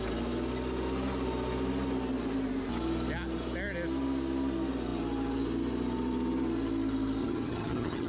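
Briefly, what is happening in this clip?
Rock buggy's engine working under load as it crawls up a steep rock face, its pitch rising and falling with throttle and dipping briefly several times.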